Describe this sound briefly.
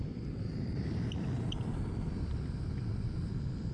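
Remote-canister camping gas stove burner running with a steady low roar under a pan.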